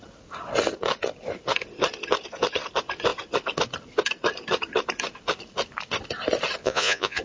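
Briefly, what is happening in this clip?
Close-miked eating sounds: rapid wet sucking, lip smacking and chewing as the flesh is stripped from a braised fish's bones.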